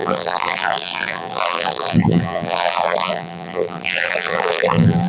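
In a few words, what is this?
wading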